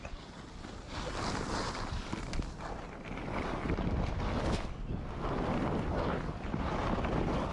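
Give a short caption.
Wind rushing over the microphone of a camera skiing downhill through powder, with the hiss of skis in the snow.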